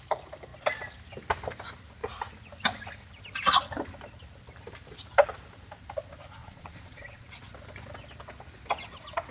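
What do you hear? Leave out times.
A flock of Muscovy ducks feeding, heard as faint scattered short calls and clicks.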